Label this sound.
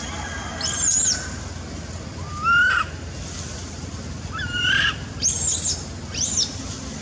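monkey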